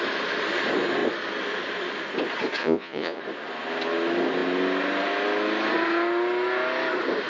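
Rally car heard from inside the cockpit, engine and road noise as it slows for a speed bump, with a sharp knock about two and a half seconds in as it goes over the bump. The engine then pulls hard, its note rising steadily for a few seconds as the car accelerates away in third gear.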